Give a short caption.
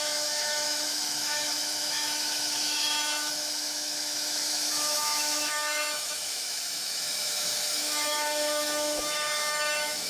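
CNC router spindle running and carving a wooden panel: a steady whine over the hiss of the bit cutting, the whine fading and returning now and then as the cut changes.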